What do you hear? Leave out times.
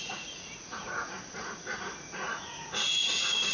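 Insects buzzing in three high, hissing spells that start and stop abruptly, typical of cicadas.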